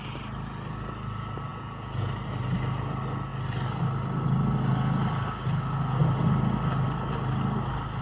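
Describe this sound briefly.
Walk-behind dethatcher's small engine running steadily.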